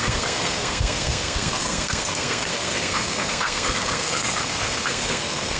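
German Shepherd dog panting, faint over a steady hiss, with a few soft low thumps in the first second or so.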